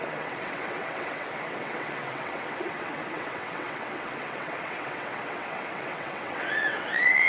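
Steady whooshing womb-sound white noise, like a low rushing surf. Near the end a brief high-pitched squeak glides upward over it.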